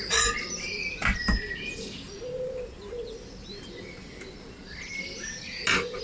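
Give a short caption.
Birds chirping in the background, with scattered clicks and knocks of hands working on the steel case and terminal block of an old battery charger.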